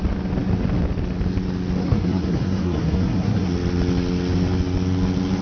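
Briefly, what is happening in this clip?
2004 Chevrolet Cavalier race car's 2.2-litre four-cylinder engine, heard from inside the cockpit.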